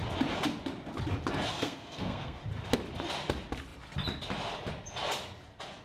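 Boxing gloves smacking into focus mitts during pad work: a run of sharp, irregularly spaced hits with shuffling in between.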